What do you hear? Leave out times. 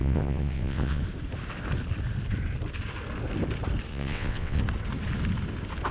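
Wind buffeting the microphone during a GT Force mountain bike's descent on a dirt and gravel trail, over the rumble of the tyres. Scattered clicks and rattles come from the bike over the rough ground.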